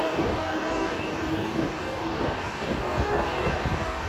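Passenger train rumbling along the tracks as it moves away. The end of its horn chord dies out just after the start.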